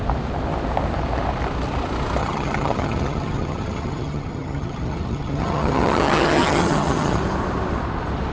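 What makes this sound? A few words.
car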